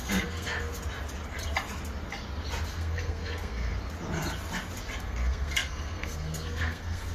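A Xoloitzcuintli (Mexican hairless dog) giving short whimpers and yips at intervals as it plays with a cat, over a low steady rumble.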